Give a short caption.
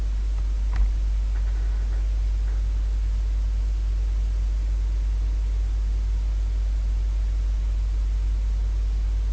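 Steady low electrical hum with faint hiss: the recording's own noise floor.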